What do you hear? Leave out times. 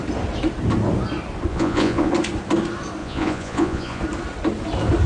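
Light, scattered clicks and knocks of battery cables, tools and a small solar panel being handled, over a faint, repeated low call in the background.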